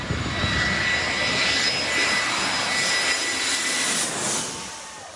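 Twin-engine jet airliner on final approach with its landing gear down, passing low overhead: a steady engine whine and rush of air that grows to its loudest about three and a half seconds in and then falls away.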